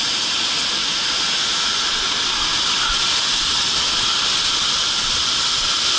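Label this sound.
sea waves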